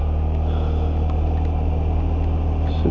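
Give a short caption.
Motorcycle engine running steadily under way: a constant low hum with an even whoosh of road and wind noise.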